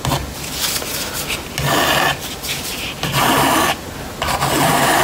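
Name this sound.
hair pick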